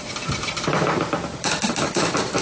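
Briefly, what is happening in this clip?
Watercolour paintbrush scratching and scrubbing in quick strokes, in several short spells of faint, rapid clicking.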